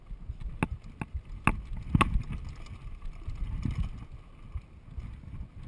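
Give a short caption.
Mountain bike riding over a wet trail of roots and rocks: tyre rumble from the dirt.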